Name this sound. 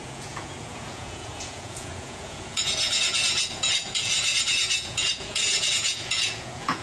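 knife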